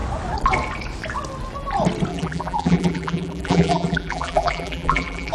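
Water dripping and splashing into water: irregular drips and small plinks, starting about half a second in.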